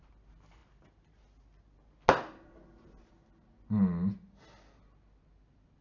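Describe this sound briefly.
Light clicks and taps of cards and game pieces handled on a tabletop.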